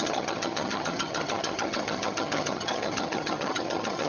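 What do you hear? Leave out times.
Troy-Bilt chipper-shredder's small petrol engine starting up and running with a fast, even chug.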